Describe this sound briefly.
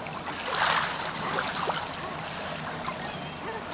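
Oars of a small rowboat dipping and pulling through calm water.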